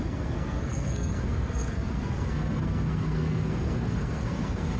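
Street traffic noise: a steady low rumble of road vehicles, with a low engine hum coming through about halfway.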